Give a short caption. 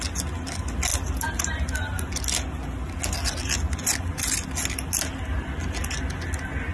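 A praying mantis chewing a beetle larva: irregular crisp crunching clicks as its jaws bite through the larva's shell, some in quick clusters.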